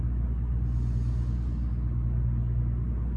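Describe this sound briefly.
Steady low rumble of building ventilation.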